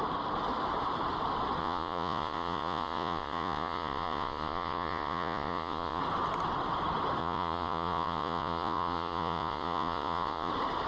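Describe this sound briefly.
Small stream flowing steadily over shallow riffles, a constant even sound of running water.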